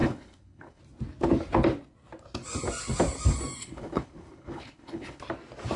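Cardboard toy box being handled: several sharp knocks and taps as it is turned over on the table, and a stretch of cardboard rubbing and sliding about two and a half seconds in as the white inner box is slid out of the outer box.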